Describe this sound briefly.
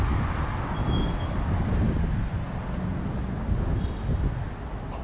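Outdoor street noise.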